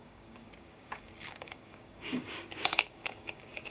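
Gift wrapping paper crinkling and rustling in short bursts, with light clicks and taps, as hands unwrap and handle a small hand cream tube.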